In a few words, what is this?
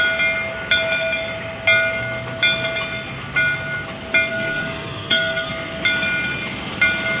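bell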